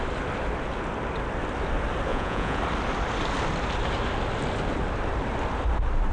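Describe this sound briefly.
Wind buffeting the microphone over a steady rushing noise.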